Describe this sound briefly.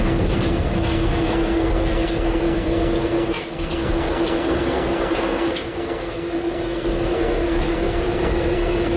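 Tatra T4D tram with its B4D trailer running along the track: a steady rolling rumble of wheels on rail, with frequent short clicks over rail joints and a steady hum held throughout.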